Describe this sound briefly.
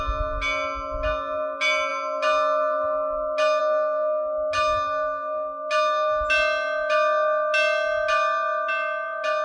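Church bells ringing the vodosvyatny perezvon, the Orthodox peal for the blessing of water: single strokes on the bells in turn, each leaving a long ringing hum under the next.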